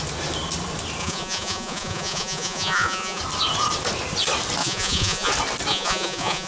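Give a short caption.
Yellow Labrador puppy moving about on a wet concrete patio: scattered light clicks and scuffles.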